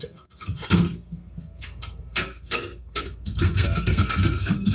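Irregular small clicks, taps and scraping of hands handling a steel desktop computer case and its parts, turning into quicker, denser rattling from about three and a half seconds in.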